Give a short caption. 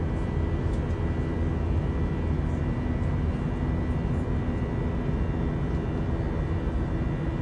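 Jet airliner cabin noise in cruise, heard from inside the cabin: a steady low drone of engines and airflow, with several constant hum tones running through it.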